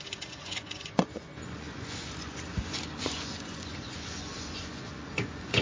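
Handling clicks and taps of metal radiator parts, then a cluster of knocks near the end as a plastic radiator fan shroud is set down onto an aluminum radiator.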